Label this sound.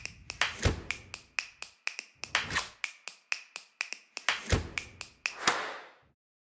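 clicks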